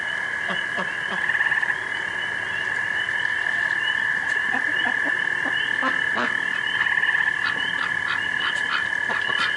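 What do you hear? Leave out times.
Night chorus of frogs calling from a swamp: a steady, continuous calling band.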